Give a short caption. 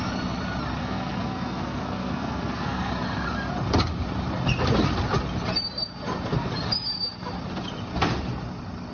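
Side-loading garbage truck's diesel engine running steadily.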